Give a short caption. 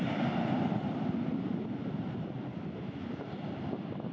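Air Europa Boeing 737-800's CFM56 turbofan engines running at high thrust as the jet rolls down the runway for takeoff.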